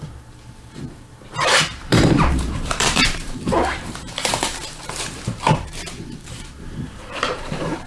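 Plastic shrink wrap being torn and pulled off a sealed trading-card hobby box, with irregular crinkling and rustling and a dull thump about two seconds in.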